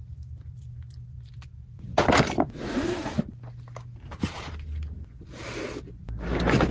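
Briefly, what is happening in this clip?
Small plastic toys being handled and put away.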